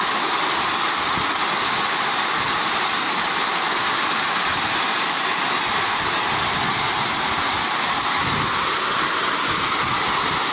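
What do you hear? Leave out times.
Steam locomotive No. 1638, a GWR 1600 class pannier tank, blowing off: its safety valves have lifted and vent steam in a steady hiss, the sign that the boiler has reached full working pressure.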